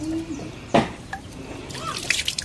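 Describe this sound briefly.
Water splashing and dripping as a person bathes by hand, scooping water from a tub with a mug and splashing it onto the face, the runoff pattering onto wet ground. Several separate splashes.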